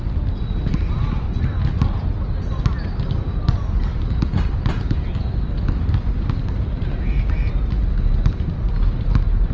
Banyan Ave., National Taiwan University - Bird and Basketball sounds
At the university, Next to the stadium, Chirp, Bicycle sound, Basketball court